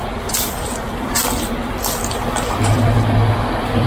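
Footsteps crunching on bark mulch about every three-quarters of a second, over the steady low hum of a nearby vehicle engine. The hum grows louder about two and a half seconds in.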